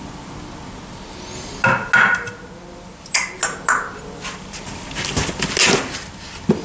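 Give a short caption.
Metal tools and parts clinking and clattering on a sheet-metal workbench top, in irregular knocks.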